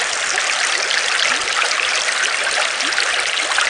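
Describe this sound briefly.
Steady aquarium bubbling: a dense, unbroken stream of small bubbles popping and trickling through water.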